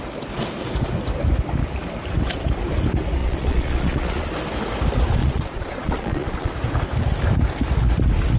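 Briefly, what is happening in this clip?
Wind buffeting the microphone over the wash of small waves on rocks.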